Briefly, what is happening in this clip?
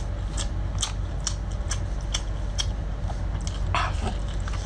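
Close-miked eating.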